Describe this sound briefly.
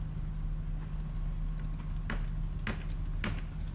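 Steady low hum of a berthed ferry's running machinery.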